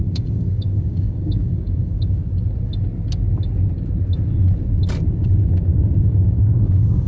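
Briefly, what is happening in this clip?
Steady low road and engine rumble heard from inside a moving car's cabin.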